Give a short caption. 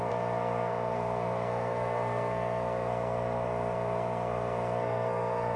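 MD Sports air hockey table blower fan motor running with a steady hum that holds many overtones. The owner suspects the motor was damaged in shipment.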